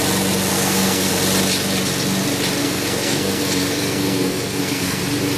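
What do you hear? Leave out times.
Troy-Bilt TB360 21-inch walk-behind lawn mower running steadily while cutting grass, a continuous engine drone.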